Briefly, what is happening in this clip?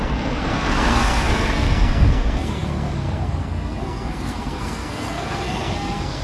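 Street ambience with a vehicle passing by on the road.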